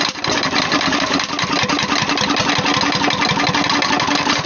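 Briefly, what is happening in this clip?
H V McKay Sunshine portable engine running steadily, with a rapid, even clatter from its firing and valve gear.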